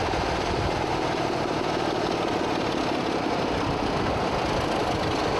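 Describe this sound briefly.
Diesel locomotive hauling a train of coaches past at close range.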